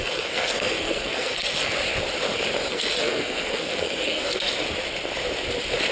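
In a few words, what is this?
skis on snow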